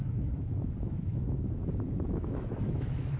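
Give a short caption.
Strong wind buffeting the microphone in a constant low rumble, over surf breaking and splashing irregularly against a rocky shore.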